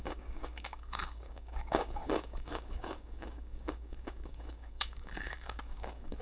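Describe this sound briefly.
A person biting and chewing crunchy fried chicken wings, with quick, irregular crunches and wet chewing clicks throughout.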